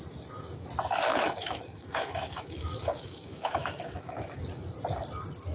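Fingers dipping into water over soaked lumps of Nakumatt clay, with one splash about one and a half seconds in, then scattered short wet squelches and clicks as the softened clay is pressed.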